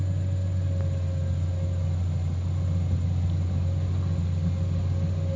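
Komatsu crawler excavator's diesel engine running hard under load as the machine tracks through thick mud, a steady low drone with a steady high whine held over it.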